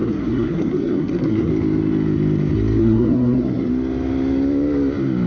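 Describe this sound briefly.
Motocross bike engine ridden hard on a dirt track, revs climbing and falling over and over as the rider works the throttle and shifts gears.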